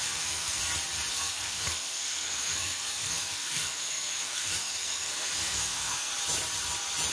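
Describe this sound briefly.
Electric angle grinder with a sanding disc running against the edges of a cut PVC pipe piece, smoothing them.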